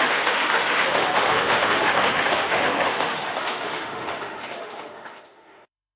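Audience applauding, a dense patter of many hands clapping that fades over the last couple of seconds and cuts off suddenly about five and a half seconds in.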